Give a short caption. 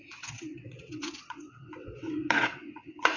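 A knife chopping bitter gourd into small pieces on a cutting board.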